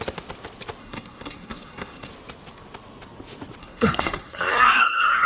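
Horse hooves clip-clopping on grass, then a short loud burst, then a horse whinnying loudly: one long, quavering neigh that starts about four and a half seconds in.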